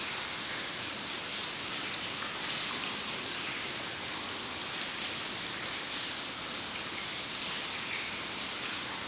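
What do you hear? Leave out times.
Water dripping in a cave.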